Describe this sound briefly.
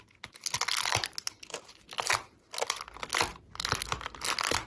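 Thin clear plastic mould tray crinkling and crackling as soft clay is pressed and pulled out of its cells by hand.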